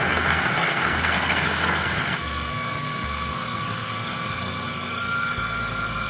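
Food processor motor running steadily; its tone shifts about two seconds in, and it cuts off suddenly near the end.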